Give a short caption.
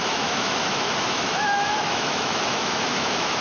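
Big whitewater rapid pouring down a steep granite slide: a loud, steady rush of water.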